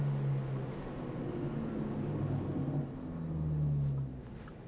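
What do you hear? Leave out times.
2005 GMC Canyon's 2.8-litre inline-four through a Flowmaster 40 series muffler on the stock piping, heard from inside the cab.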